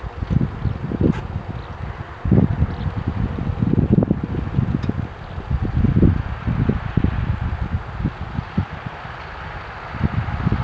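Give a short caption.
Wind buffeting the microphone in irregular low rumbling gusts.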